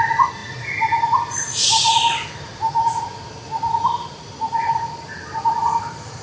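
A bird calling a steady series of short notes on one pitch, about one a second. A brief hiss comes about one and a half seconds in, and a short, higher whistled note near the end.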